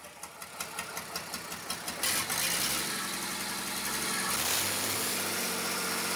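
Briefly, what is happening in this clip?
MWM 229/6 six-cylinder marine diesel engine running loudly.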